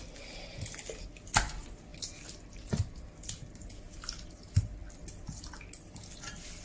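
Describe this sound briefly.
Raw chicken pieces being rubbed and turned by hand in vinegar in an enamel bowl: wet splashing and dripping with irregular clicks and knocks against the bowl.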